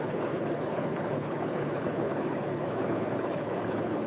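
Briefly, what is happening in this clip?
Caterpillar D8 crawler dozer's diesel engine working steadily as it pulls a scraper, a constant heavy-machine drone.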